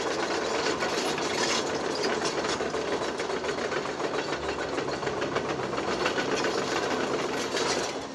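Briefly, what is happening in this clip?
Heavy construction machinery at work.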